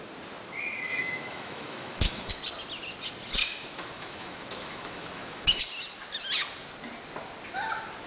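Weimaraner puppies at play close to the microphone: two bursts of rapid clattering clicks and knocks, then short high-pitched squeaks and whimpers from the puppies near the end.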